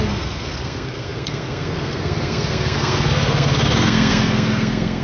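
A motor vehicle passing on the road, its engine hum and tyre noise swelling to a peak about three and a half seconds in and then fading.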